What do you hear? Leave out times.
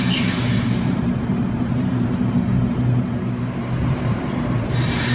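Sydney Trains double-deck electric train running at the platform, with a steady low electric hum throughout.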